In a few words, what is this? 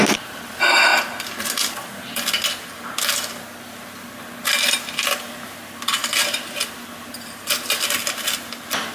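ice clinking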